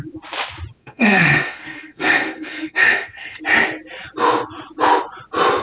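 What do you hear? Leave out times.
A man breathing hard through a set of squats, with sharp, voiced gasping breaths.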